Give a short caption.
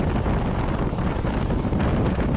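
Motorcycle engine running steadily while riding.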